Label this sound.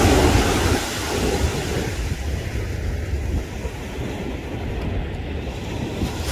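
surf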